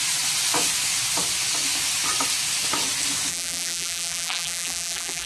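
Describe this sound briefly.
Chunks of lamb searing in hot oil with onion in a pot, a steady sizzle with a few light knocks of a wooden spoon turning the meat.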